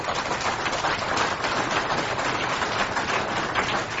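Audience applauding: a dense, steady patter of many hands clapping that starts as the speaker finishes and carries through.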